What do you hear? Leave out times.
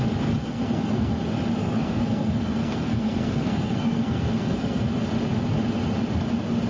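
Steady noise of a Boeing 737 Classic taxiing with its CFM56 jet engines at idle, heard inside the cockpit: an even low hum with a faint higher whine that comes and goes.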